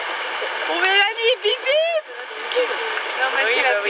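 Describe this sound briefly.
People's voices calling out and talking.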